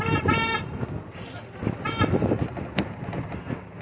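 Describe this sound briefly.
Golf cart horn beeping.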